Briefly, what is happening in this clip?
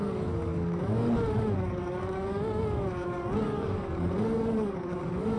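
Quadcopter's brushless motors and 6x3-inch carbon propellers whining through the onboard camera, the pitch wavering up and down with throttle changes. The owner finds these low-pitch props give too little thrust for the 900-gram frame.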